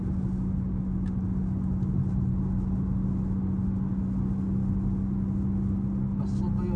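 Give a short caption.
Car engine heard from inside the car while lapping a circuit.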